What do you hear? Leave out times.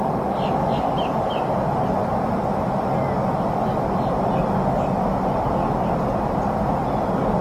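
Steady outdoor background noise.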